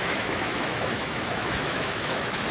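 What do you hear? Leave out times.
Heavy rain mixed with hail pelting a paved courtyard and potted plants, a dense steady patter.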